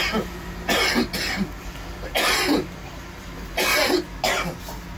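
A person coughing several times, the coughs mostly coming in twos close together.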